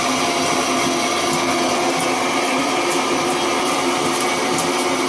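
A thin stream of tap water runs into a shower tray as a steady hiss and hum, with faint ticks of splashing as a cat paws at the stream.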